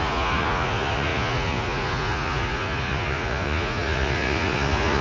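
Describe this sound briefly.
Boeing 737 airliner taxiing past, its twin CFM56 turbofan engines at low taxi power giving a steady jet whine and rush that grows louder as it approaches.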